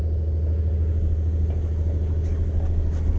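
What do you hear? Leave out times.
A steady low rumble.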